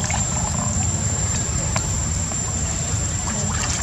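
Steady low rumble with a constant thin high whine, and a few faint splashes near the end from macaques swimming in a pool.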